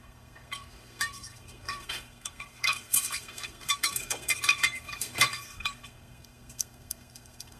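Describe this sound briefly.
Rapid light metallic clinks and ticks with a short ring, from a Ford tractor pinion gear assembly in a vise as it is turned by a string pulled with a spring scale to check bearing preload; its bearings are running dry, with no oil.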